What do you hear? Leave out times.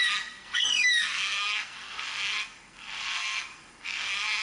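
White-tailed black cockatoos calling.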